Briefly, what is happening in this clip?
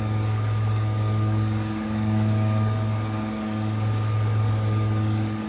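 CNC milling machine at its top spindle speed, cutting inside the bore of a large metal ring.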